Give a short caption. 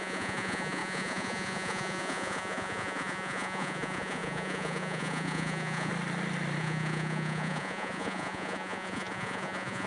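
Steady rush of floodwater flowing across a road, mixed with rain.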